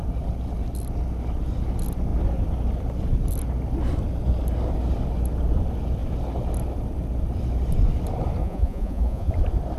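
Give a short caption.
Steady low rumble of wind on the microphone over open sea water, with a few short sharp clicks scattered through.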